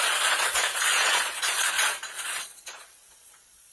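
A hand rummaging through lotto balls in a coin bag: the bag crinkles and rustles as the balls are stirred, then stops about two and a half seconds in.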